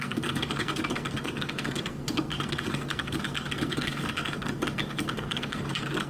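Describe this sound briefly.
Continuous fast typing on a HyperX Alloy Origins Core tenkeyless mechanical keyboard with HyperX Red linear switches: a dense, unbroken stream of keystroke clacks over a steady low hum.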